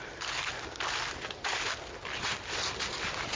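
Footsteps of a person walking at an even pace on a leaf-strewn muddy dirt trail, about one step every half second or so.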